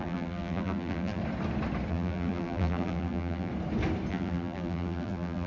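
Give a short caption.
JCB 3DX backhoe loader's diesel engine running steadily under load while its backhoe bucket works through a heap of stones.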